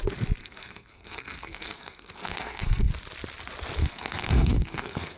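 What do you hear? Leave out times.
Bubble-wrap and plastic mailer packaging crinkling and tearing as it is pulled open by hand.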